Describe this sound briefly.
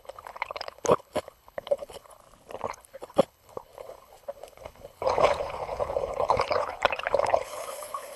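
Underwater breathing of a scuba diver.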